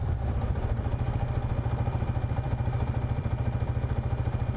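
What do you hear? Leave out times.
Off-road vehicle engine running close by.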